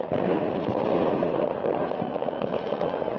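New Year's Eve fireworks: rockets and firecrackers going off near and far in a dense, continuous string of bangs and crackling, with a faint high whistle or two. The loudest bang comes about three seconds in.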